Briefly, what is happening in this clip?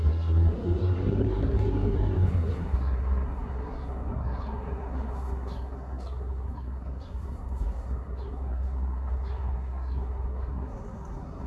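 Background ambience.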